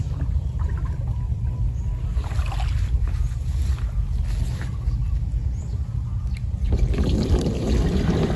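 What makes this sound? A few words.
water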